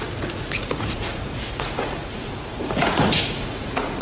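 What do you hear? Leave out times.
Scattered knocks and clicks.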